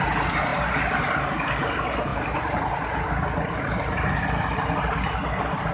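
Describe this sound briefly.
Steady rush of water and sand slurry pouring down the sluice box of a tin-sand suction rig, with the pump engine running underneath.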